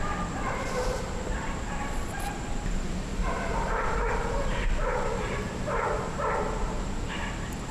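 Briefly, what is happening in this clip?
A dog barking, short barks in bouts of several with pauses between.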